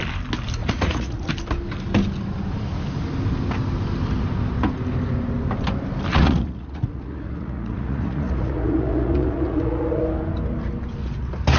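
Hand tools and a tool bag clinking and rattling as they are handled in a work van, over a steady low rumble. A van door bangs shut about six seconds in, with another loud bang near the end.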